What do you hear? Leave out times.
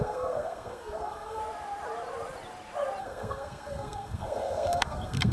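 A pack of hunting hounds baying in chorus while running a wild boar, their calls overlapping without a break.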